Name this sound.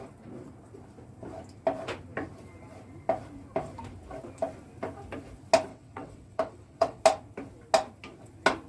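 spatula in pan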